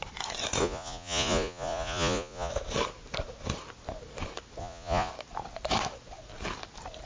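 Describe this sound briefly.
Close-miked eating of white-chocolate-coated dried strawberries: repeated crisp, crunchy bites and chewing.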